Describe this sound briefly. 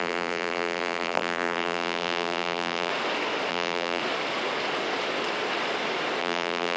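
Heavy rain pouring steadily onto a paved street and rooftops, with water running along the road. A few sharp single taps are heard over it.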